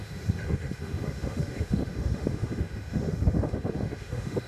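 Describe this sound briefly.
Wind buffeting the microphone in uneven gusts.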